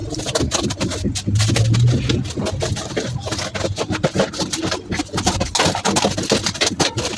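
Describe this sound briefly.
Wet squelching and smacking of hands rubbing marinade into raw chicken pieces.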